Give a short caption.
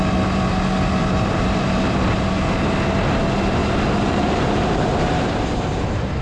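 Suzuki V-Strom 250 motorcycle's parallel-twin engine running at steady road speed, its pitch holding nearly level over a rush of road and wind noise.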